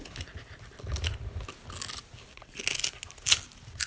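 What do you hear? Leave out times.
A dog crunching and chewing strawberry-flavoured puffed rice sticks: irregular crisp crunches coming in clusters, with short pauses between bites.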